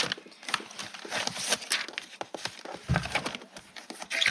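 Paper scrapbook pieces rustling, with quick light clicks and taps on the table as they are sorted through, and a dull thump about three seconds in.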